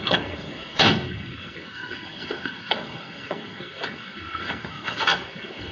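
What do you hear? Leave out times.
Sharp metallic clinks and knocks of thin steel rebar being bent into stirrups on a homemade lever bending tool, the steel rod striking the bender's pins and frame. They come irregularly in small clusters.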